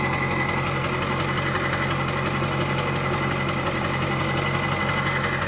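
A truck engine idling steadily: the Ford F550 tow truck's engine running at a constant idle.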